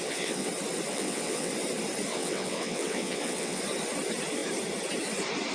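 A passenger jet's wing-mounted turbofan engine running, heard from inside the cabin as a steady, loud rushing rumble of engine and airflow noise.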